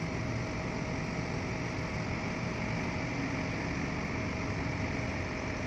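Steady low mechanical drone with a faint, constant whine above it: the running machinery of a container-port berth.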